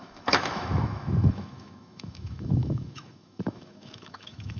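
Stage noises of a performer moving about: a few sharp clicks and knocks among soft low thumps, with quiet gaps between them.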